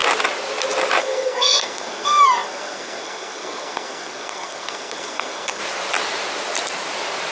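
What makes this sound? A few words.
cat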